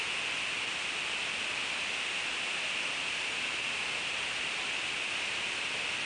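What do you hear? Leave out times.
Steady, even hiss with no other events.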